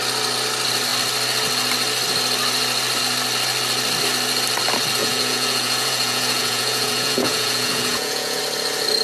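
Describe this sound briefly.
A workshop power tool running steadily with a high-pitched whine.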